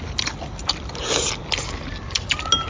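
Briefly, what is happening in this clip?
Close-up eating sounds: squid tentacles being bitten and chewed, with many irregular sharp clicks.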